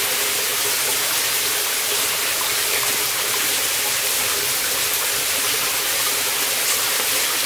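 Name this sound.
rain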